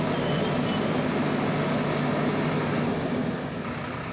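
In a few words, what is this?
backhoe loader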